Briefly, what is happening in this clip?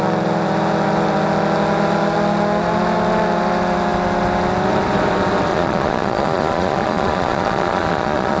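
DJI Phantom 2 quadcopter's four electric motors and propellers whining loudly and steadily, heard close up from the camera mounted on the drone.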